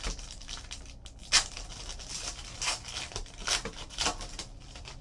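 Foil wrapper of a Panini football card pack being torn open and crinkled off the cards: a run of sharp crackles, the loudest about one and a half seconds in.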